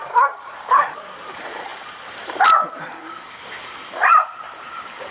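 Short, sharp animal calls, faint, repeated about six times at uneven intervals, the loudest one near the middle.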